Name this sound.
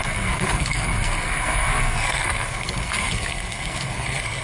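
kayak paddling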